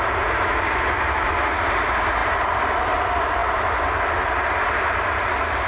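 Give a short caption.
Airbus A380 jet engines running.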